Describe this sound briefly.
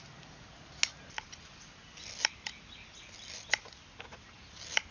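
A stone pestle pounds garlic and ginger in a stone mortar.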